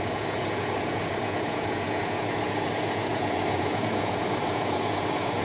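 Toyota Corolla 4A-FE inline-four engine idling steadily while air is bled out of its cooling system through a coolant funnel on the radiator.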